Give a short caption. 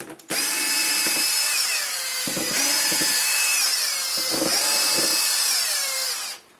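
Cordless electric screwdriver whirring in several short runs, its pitch sliding down as each run stops, backing out the screen-bezel screws of an Acer Extensa 4620 laptop.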